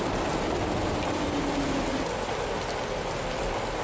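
A steady, even hiss of noise like rain. A faint low held tone slides slightly downward under it and fades out about two seconds in.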